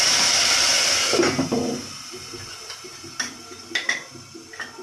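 Poppy-seed and mustard paste hitting hot oil in a steel pot, sizzling loudly and dying away about one and a half seconds in. After that come a few light metal and glass clinks as the spoon and bowl touch the pot and a glass lid is set on it.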